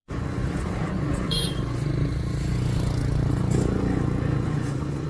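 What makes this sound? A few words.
vehicle engine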